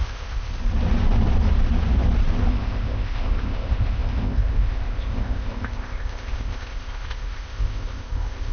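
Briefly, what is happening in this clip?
Steady heavy rain falling.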